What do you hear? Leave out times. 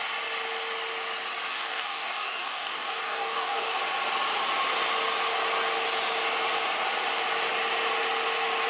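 Steady running noise of a cable-coating extrusion line's machinery.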